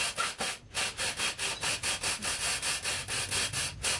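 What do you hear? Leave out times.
Manual chain hoist hauled hand over hand while lifting a small car. The hand chain rattles and the hoist's ratchet clicks, first in slower, uneven pulls.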